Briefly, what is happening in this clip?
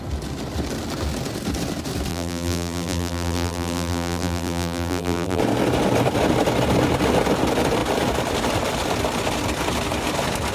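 Cloth wash brushes of a Ryko Softgloss XS2 automatic car wash slapping and scrubbing over a car, with water and soap spraying on the glass, heard from inside the car.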